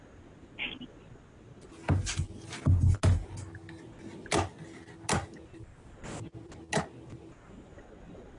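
A scattered run of about eight sharp clicks and knocks, starting about one and a half seconds in, the loudest two about halfway through and a couple of seconds later.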